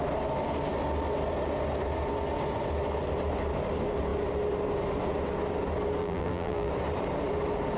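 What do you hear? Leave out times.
Kawasaki Heavy Industries C151 metro train running in a tunnel, heard from inside the car.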